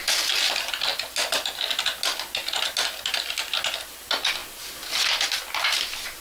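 Someone typing on a computer keyboard: irregular clicks and taps, a few sharper than the rest.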